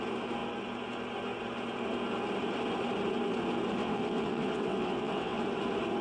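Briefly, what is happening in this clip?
Small benchtop metal lathe running steadily, its motor and drive humming with a few constant tones, while a parting tool cuts into the spinning workpiece held in an ER32 collet chuck.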